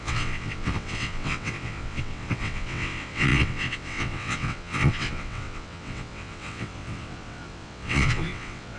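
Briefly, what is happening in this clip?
Irregular clicks and knocks of an action camera being moved and handled.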